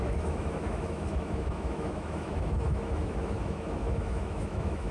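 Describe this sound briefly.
Steady low rumble with small uneven swells and a faint steady hum; no clear splashing or squelching stands out.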